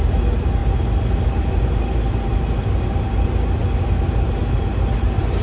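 Steady hum and low rumble of an Airbus A350 cockpit with its systems powered on the ground, with a faint steady whine running through it.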